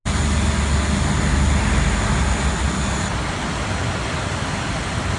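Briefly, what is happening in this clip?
Silence.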